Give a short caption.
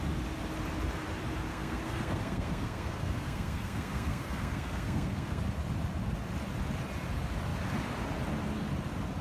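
Wind buffeting the microphone over the steady wash of sea waves against the rocks.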